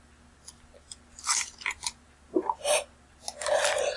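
A few short, scattered crunching noises close to the microphone.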